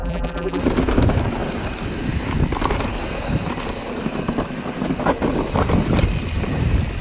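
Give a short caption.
A mountain bike rolling fast down a dirt singletrack, heard through an action camera's microphone. Wind buffets the microphone and the tyres rumble over the ground, with frequent knocks as the bike goes over bumps.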